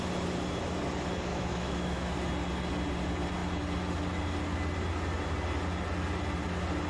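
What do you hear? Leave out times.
Cruise ship engine-room machinery running, fuel separators and pumps among it: a loud, steady drone with several constant hum tones.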